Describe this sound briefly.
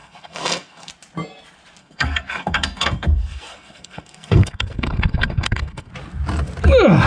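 Ratchet spanner clicking in bursts as the nylock nut on a new track rod end is tightened, with knocks from the tool and gloved hand against the suspension.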